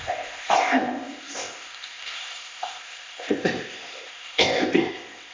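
Macaroni frying in a pan with a steady sizzle, stirred with a spatula that scrapes and knocks against the pan a few times.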